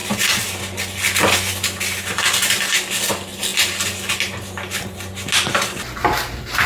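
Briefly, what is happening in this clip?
A sheet of paper rustling as it is rolled by hand into a tube against a tabletop, in irregular short crackles.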